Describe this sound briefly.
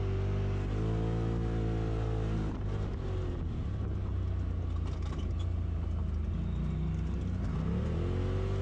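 Off-road buggy engine running under load as it drives, its pitch rising and falling again and again over a steady low rumble.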